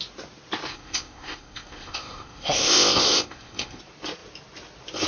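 Eating sounds from ramen: small wet clicks of chewing and chopsticks on the bowl, with a slurp of noodles lasting under a second about halfway through and a shorter one near the end.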